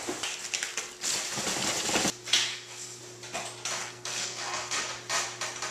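Rustling with scattered clicks and knocks from objects being handled and rummaged through, over a low steady hum.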